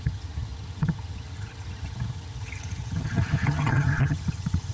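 Footsteps wading through shallow river water: irregular sloshing and splashes with low thumps, the loudest about four seconds in.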